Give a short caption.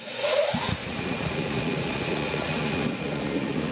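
A few faint clicks and a faint steady hum.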